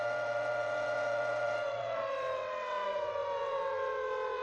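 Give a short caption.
Federal Signal (FS&S) 3T22 outdoor warning siren sounding its monthly test.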